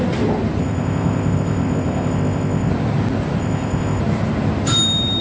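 A single bell ding about four and a half seconds in, its clear tone ringing on, marking the start of the next debate speech. Under it is a steady low rumble of room and outside noise.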